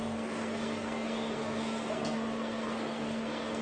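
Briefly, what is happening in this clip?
Express passenger boat's engines running with a steady low hum under a constant rush of noise.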